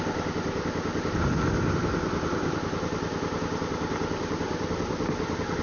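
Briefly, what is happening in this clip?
Honda Africa Twin CRF1000L's parallel-twin engine running steadily and faintly.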